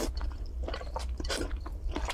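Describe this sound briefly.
Close-up chewing and biting of spicy strips, with chopsticks clicking and scraping on a ceramic plate in many short irregular sounds.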